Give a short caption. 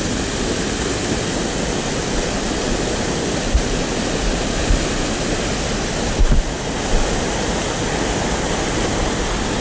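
Mountain torrent rushing over small rock cascades: a steady, even rush of water.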